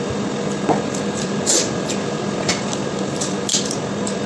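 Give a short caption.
Cooked crab shells being cracked and picked apart by hand: scattered sharp cracks and snaps.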